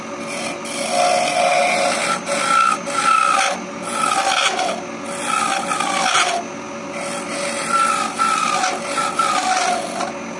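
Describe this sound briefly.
Hand turning tool hollowing the inside of a wooden cup spinning on a wood lathe: a continuous cutting and scraping noise over a steady tone from the lathe, broken by short pauses as the tool is lifted.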